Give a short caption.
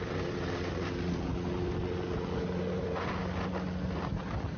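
Motorcycle engine running at a steady, even speed.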